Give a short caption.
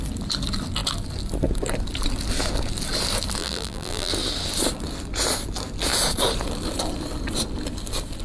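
Close-miked biting and chewing of pan-fried stuffed flatbreads (xianbing), the crisp crust crunching and crackling with each bite.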